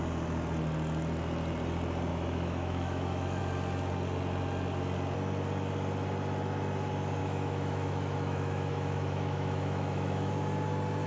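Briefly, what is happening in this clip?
Farm tractor engine running steadily.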